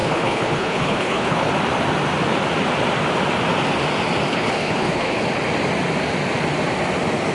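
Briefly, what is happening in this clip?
Shallow mountain stream flowing steadily over rocks and gravel riffles.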